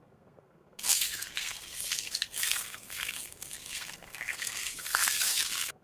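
Straight razor scraping through a lathered beard: a run of crackly scraping strokes that starts abruptly about half a second in and cuts off suddenly at the end.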